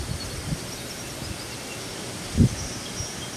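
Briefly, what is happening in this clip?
Outdoor ambience: a steady hiss with faint, high chirps of small birds, and a few soft low thumps.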